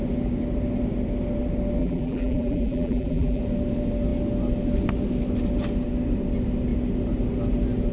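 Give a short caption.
Jet airliner cabin noise during taxi: steady rumble of the engines and airflow with a constant low hum of several steady tones.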